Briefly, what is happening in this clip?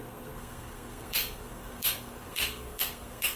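Six sharp taps over a quiet room: five in quick, uneven succession.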